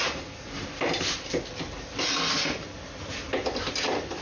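A knife scraping along the inside edges of a metal baking tray in about five short strokes, the longest about two seconds in, cutting a baked Bienenstich (bee-sting cake) loose from the tin.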